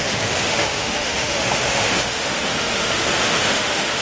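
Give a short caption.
Heavy rain pouring down steadily in a storm.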